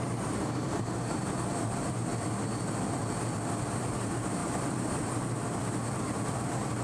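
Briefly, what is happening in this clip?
Turbofan engines of a high-wing jet airliner heard from inside the cabin during the climb after take-off. It is a steady drone with a strong low hum and thin, even high-pitched whines over it.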